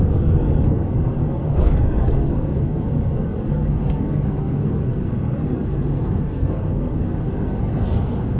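Steady low rumble of a DAF XF 530 truck's engine and road noise heard inside the cab while driving at reduced speed. Two brief louder sounds come through, one about two seconds in and one near the end.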